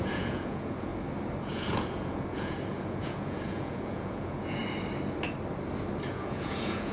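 A man breathing in his sleep, with a few short faint nasal sounds over quiet room tone.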